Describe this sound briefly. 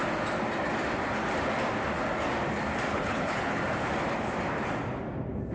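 A large ship's anchor chain running out by gravity over the windlass, with the brake released.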